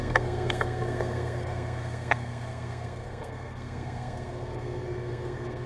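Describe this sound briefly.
Goodman GSZ14 heat pump running in heat mode, its Copeland scroll compressor and outdoor fan giving a steady hum that grows a little fainter.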